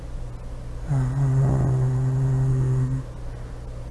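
A man humming a long, steady, low closed-mouth 'mmm' for about two seconds, starting about a second in.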